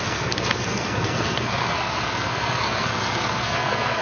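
A fire engine idling with a steady low rumble, with a few sharp crackles near the start.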